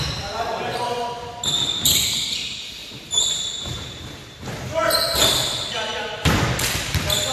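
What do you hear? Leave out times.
A basketball dribbled and bouncing on a hardwood gym floor, short sharp knocks throughout, mixed with players' voices calling out, echoing in a large hall.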